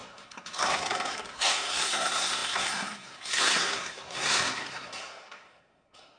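Hand chain of a manual chain hoist being hauled hand over hand, the steel chain rattling through the hoist in several runs lasting a second or more, from about half a second in until about five and a half seconds in.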